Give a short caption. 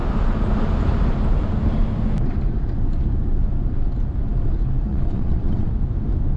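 In-cab road noise of a 1999 Ford Ranger pickup driving on a gravel dirt road: a steady low rumble of engine and tyres on the loose surface.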